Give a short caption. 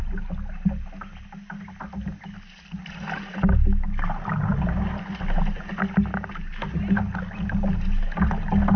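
Kayak paddling: a double-bladed paddle dipping and splashing in calm water stroke after stroke, swelling and fading, with water washing along the plastic hull. A few sharp knocks are heard through it.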